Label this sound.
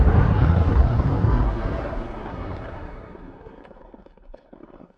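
skiing wind noise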